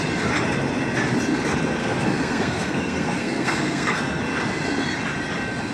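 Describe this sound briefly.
BNSF intermodal freight train of container-loaded well cars passing close by: a steady rumble and clickety-clack of steel wheels over the rails.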